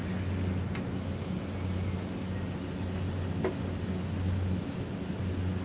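Steady low mechanical hum, with a faint click about a second in and another just past the middle.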